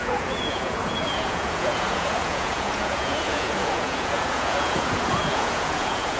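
Outdoor ambience: a steady rushing hiss with birds chirping faintly now and then.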